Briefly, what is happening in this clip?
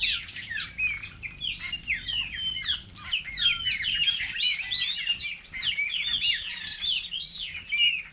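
A dense chorus of many small birds chirping, with short, quick notes overlapping without a break.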